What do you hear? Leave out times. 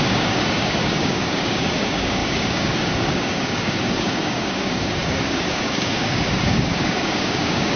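Ocean surf washing around rocks at the shoreline: a steady rushing noise that swells and eases a little.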